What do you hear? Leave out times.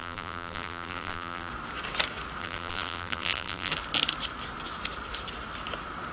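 Origami paper being folded and creased by hand: irregular crinkles and sharp ticks of the paper under the fingers. A steady faint whine sits underneath throughout.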